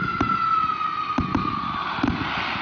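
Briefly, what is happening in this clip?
Aerial firework shells launching and bursting in quick succession, a steady run of sharp bangs and deep booms.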